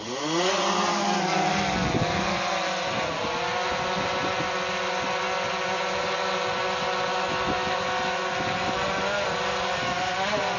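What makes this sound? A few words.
drone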